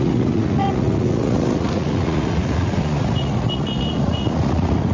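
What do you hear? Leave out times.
A line of motorcycles, cruisers among them, passing one after another.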